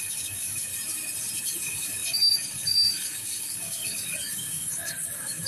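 Brazing torch flame hissing steadily as it heats a copper refrigeration-line joint. Two brief high squeaks come about two seconds in.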